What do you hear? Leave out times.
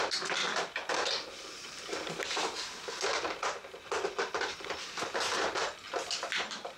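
A dog pawing and nosing at a hard plastic treat puzzle board, making irregular plastic clicks, scrapes and clatter with a few sharper knocks.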